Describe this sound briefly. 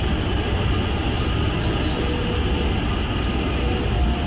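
Hankyu 9000-series electric commuter train running, heard from just behind the cab as it pulls out of a station and picks up speed: a steady low rumble of wheels and motors.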